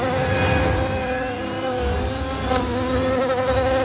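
A flying insect buzzing steadily in flight, its hum wavering slightly in pitch.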